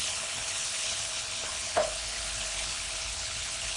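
Chopped tomatoes sizzling steadily in hot melted butter in a frying pan while being stirred with a wooden spatula, with a single short knock about two seconds in.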